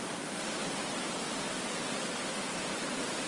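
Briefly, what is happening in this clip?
Close-up waterfall in heavy, churning flow: a steady, unbroken rush of falling water.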